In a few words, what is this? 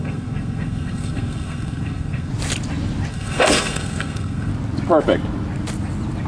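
impact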